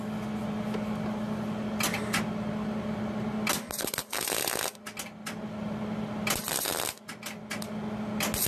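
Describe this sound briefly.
Wire-feed welder laying short stitch welds along the seam of a steel cab-corner patch panel, closing it up spot to spot.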